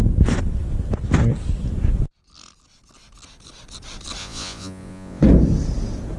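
Hands handling wiper blades and fitting a new blade to the wiper arm: rubbing, scraping and light clicks. The sound cuts off abruptly about two seconds in, and a louder knock comes about five seconds in.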